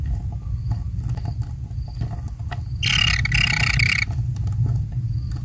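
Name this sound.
kingfisher chicks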